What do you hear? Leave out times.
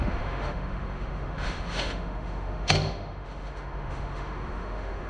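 Clunks and sharp metallic clicks from a diesel pump nozzle and hose being handled while refuelling a semi truck.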